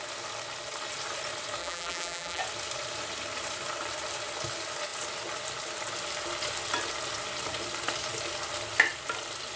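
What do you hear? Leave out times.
Chopped onions sizzling in hot oil in a non-stick pan, stirred with a wooden spatula that clicks against the pan now and then.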